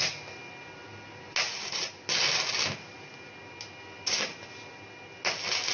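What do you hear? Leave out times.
Electric arc welding in short runs.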